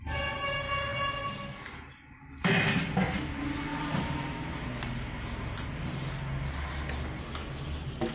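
Hands kneading wheat-flour dough in a brass plate: soft pressing and rubbing with small clicks. A sharp knock with a brief ring comes just under two and a half seconds in, and a held pitched tone sounds for over a second before it.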